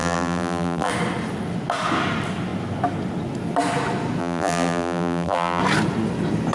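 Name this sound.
knocking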